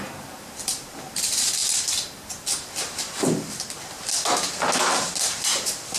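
Young rabbits rustling and nibbling at a wicker hay basket: irregular light clicks and short crunchy rustles, coming in little clusters.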